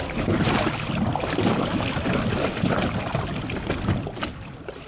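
Water sloshing and lapping, with irregular small splashes, fading out gradually toward the end.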